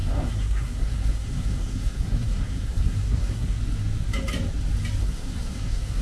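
Pizza dough deep-frying in a pot of hot oil, sizzling, with a metal skimmer stirring it and clinking a few times about four and a half seconds in, over a steady low rumble.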